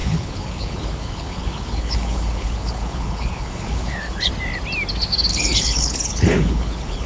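Wind rumbling on the microphone, with songbirds calling over it: a fast high trill and several short whistled chirps, mostly in the second half. A few footfalls on the dirt trail, the clearest near the end.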